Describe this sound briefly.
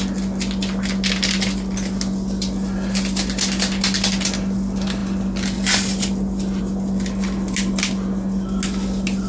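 Small foil-lined Sazón Goya seasoning packets crinkling and tearing as they are opened and emptied, heard as scattered bursts of crackly clicks. A steady low hum runs underneath.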